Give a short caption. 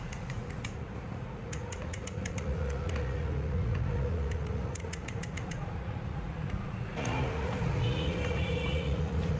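Light metallic clicks and taps as a car piston.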